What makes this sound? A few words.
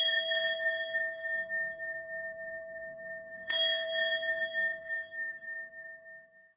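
chime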